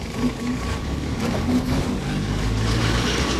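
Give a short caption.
Electric railcar pulling away from a station.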